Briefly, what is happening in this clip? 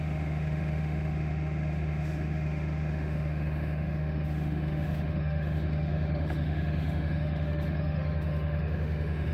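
Farm tractor engine running steadily at constant speed while working in a flooded rice paddy.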